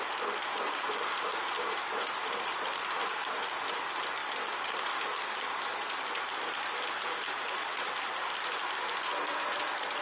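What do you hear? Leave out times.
G-scale model freight train wagons rolling past on carpet-laid track: a steady whir and rumble of wheels on the rails.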